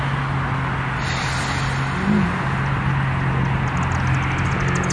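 A steady low motor hum over a background hiss of outdoor noise.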